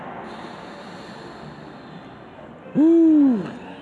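A man's short hooting hum, rising then falling in pitch, lasting under a second about three seconds in, over a steady background hiss.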